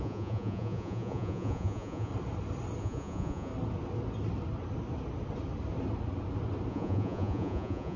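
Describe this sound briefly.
Interior running sound of a Seibu New 101 series electric commuter train between stations: a steady rumble of wheels and running gear, with a few short clacks over rail joints.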